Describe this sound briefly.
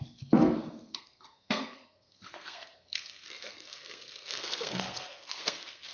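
Thin plastic bag crinkling and rustling in the hands as steamed sticky rice for khao mak is put into it and squeezed down firm.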